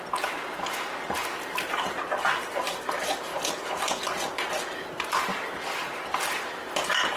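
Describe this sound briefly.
Thick beer bread batter being stirred by hand in a glass mixing bowl: a utensil scraping and knocking against the glass in irregular strokes, with a few louder knocks.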